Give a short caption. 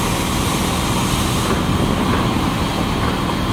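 DT668, a D51-type steam locomotive, rolls slowly past with a steady low rumble.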